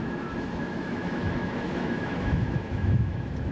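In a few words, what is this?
diesel locomotive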